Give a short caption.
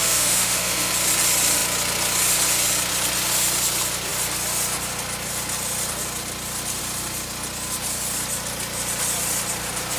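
Truck-mounted wheelie-bin washer running, its high-pressure wash system spraying water inside an upturned commercial bin: a steady machine drone under a loud hiss of spray.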